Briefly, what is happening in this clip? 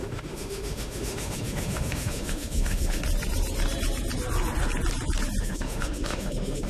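Crayon rubbed back and forth over paper laid on a leaf: a faint, steady rubbing made of many quick strokes.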